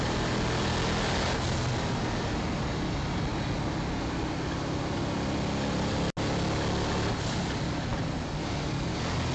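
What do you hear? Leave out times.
Twin-turbo 347 cubic inch Ford Windsor V8 of a Mazda RX7 race car running hard on track, fitted with mufflers and on low boost, heard from inside the car. The engine note is loud and continuous, rising and falling in pitch through the lap.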